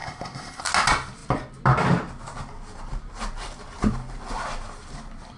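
Hands handling an opened hockey card hobby box and its foam insert: a scattering of sharp clicks and knocks with soft handling noise between them.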